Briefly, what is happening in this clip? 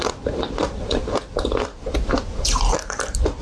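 Close-miked biting and chewing of an ice cream bar on a stick: a steady run of small crunches and mouth clicks.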